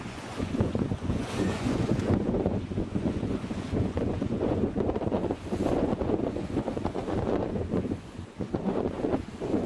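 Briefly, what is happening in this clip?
Wind buffeting the microphone over water rushing and splashing along the hull of a heeled sailing yacht under sail.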